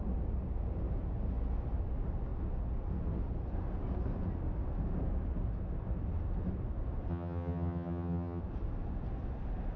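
Shonan Monorail car running along its overhead track, heard inside the car as a steady low rumble from its rubber-tyred bogies.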